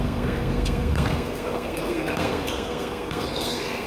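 A basketball bouncing on a hard outdoor court: one loud bounce about a second in, then a few fainter knocks.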